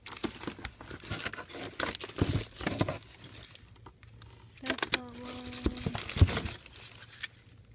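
Plastic packaging and cellophane-wrapped boxes crinkling and rustling as cosmetics are rummaged through in a cardboard shipping box, in two spells, the first in the opening seconds and the second past the middle.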